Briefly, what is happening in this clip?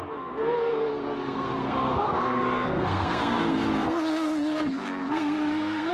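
Porsche 997 GT3 rally car's naturally aspirated flat-six at full throttle. The revs climb through quick gearshifts as it approaches.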